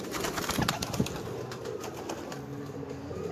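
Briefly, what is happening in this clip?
Domestic high-flying pigeons cooing, with many short clicks and rustles scattered through it.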